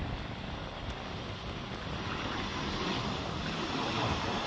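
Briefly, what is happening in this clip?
Boeing 737-800 airliner's CFM56 turbofan engines on landing approach at low power.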